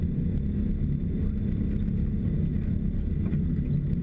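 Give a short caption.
Snowmobile engine running under way on a snowy trail.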